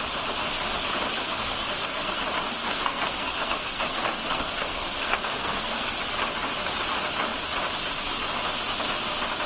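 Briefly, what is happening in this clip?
A huge winter flock of bramblings, thousands of birds calling and moving at once, blending into a steady wash of sound in which no single call stands out.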